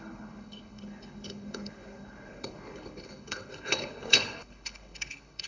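Metal model engine parts being fitted together by hand: scattered clicks and light metallic clinks, busiest and loudest about four seconds in.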